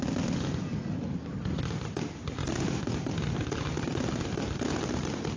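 Aerial fireworks shells bursting in a dense, rapid barrage: booms and crackles over a constant rumble. It thins briefly about two and a half seconds in, then fills back in.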